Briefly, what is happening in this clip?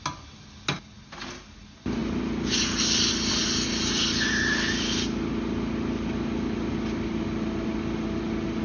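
A handful of sharp metallic knocks.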